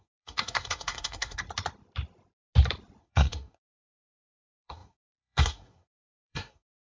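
Computer keyboard keystrokes: one tap, then a rapid run of key taps for about a second and a half, followed by single, more widely spaced keystrokes, the loudest about two and a half and five seconds in.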